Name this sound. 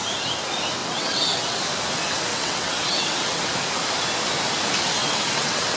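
ambience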